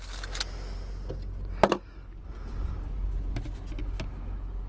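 Handling noise from a tape measure and a plywood template against the boat's cabin side: a quick run of rattly clicks, then one sharp knock about two seconds in and a few fainter taps, over a steady low hum.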